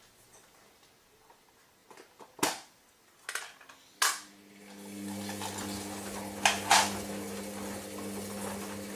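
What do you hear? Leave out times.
Hoover Dynamic Next washing machine's motor turning the drum in a wash tumble.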